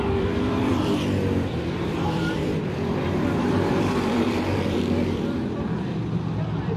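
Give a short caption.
A pack of street stock race cars racing around a short oval, their engines blending into one continuous drone whose pitch rises and falls as the cars pass through the turns.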